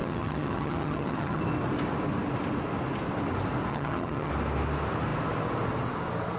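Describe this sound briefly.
City street traffic noise: a steady wash of passing cars and vans.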